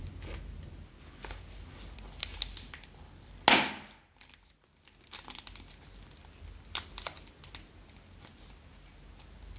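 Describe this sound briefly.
Small plastic zip-lock bags crinkling as they are handled and pulled open.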